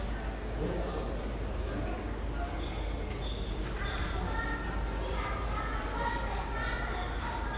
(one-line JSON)
{"title": "Husemannstr, Berlin, Germany - Second backyard, spring, birds, tenants", "date": "2014-05-25 13:43:00", "description": "Second backyard, spring, birds, vacuum cleaner", "latitude": "52.54", "longitude": "13.42", "altitude": "60", "timezone": "Europe/Berlin"}